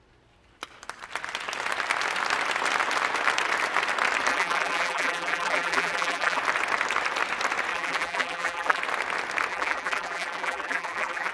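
Audience applauding: a single clap about half a second in, then the applause swells quickly and holds steady.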